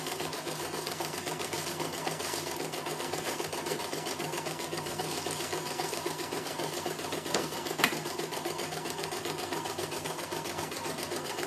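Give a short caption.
CNY E900 computerized embroidery machine stitching a design, the needle running at a fast, even rate as the embroidery unit moves the hoop.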